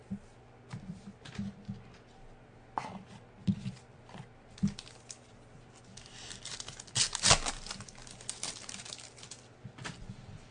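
A foil trading-card pack torn open by hand: a loud crinkling rip lasting about two seconds, a little past halfway. Before it come scattered soft clicks and rustles of cards and packs being handled.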